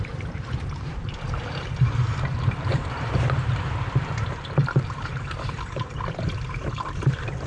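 Water trickling and lightly splashing as a hand gropes down a flooded hole among tree roots for a mud crab, with scattered small clicks and knocks.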